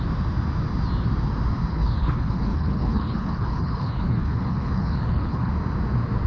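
Wind buffeting the microphone outdoors, a steady low rumble, with a faint high chirp repeating about once a second.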